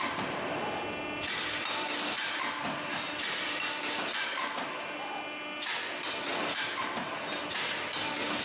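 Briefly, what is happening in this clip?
CNC hydraulic tube-punching press punching slots in a round steel tube.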